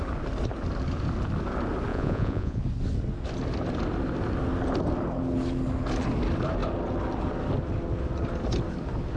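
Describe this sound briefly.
Wind buffeting the microphone over the steady rumble and rattle of a mountain bike riding a dirt trail, with scattered clicks and knocks from the bike.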